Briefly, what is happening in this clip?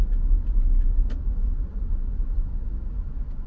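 Low, steady rumble of a car driving.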